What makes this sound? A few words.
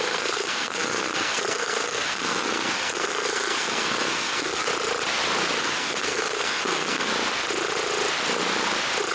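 cat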